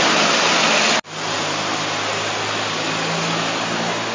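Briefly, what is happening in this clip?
Street traffic on wet asphalt: city buses and cars driving past, engines running under a steady hiss of tyres on the wet road.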